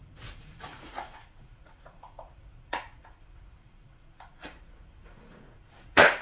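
Hands handling a Panini Obsidian trading-card hobby box and its foil pack: soft rustling, a couple of light taps, then a louder sharp noise of a few quick knocks near the end.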